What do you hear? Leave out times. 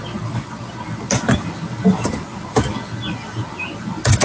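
Computer keyboard keys tapped now and then.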